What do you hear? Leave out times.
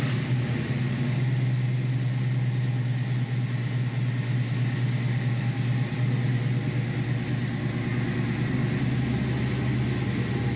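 Cold start of a Chevrolet V8 in a classic Camaro.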